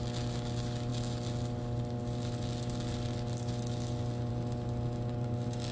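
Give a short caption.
Stick-welding arc from a Sefaspe 120 A inverter welder burning a 6013 rod, set a little above 60 amps: a steady crackling sizzle with a constant hum under it, running without a break.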